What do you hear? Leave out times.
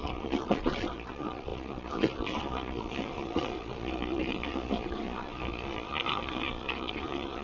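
Bicycle rolling along a rough dirt road: a steady rushing noise with frequent small rattles and knocks from the bike and its front wire basket.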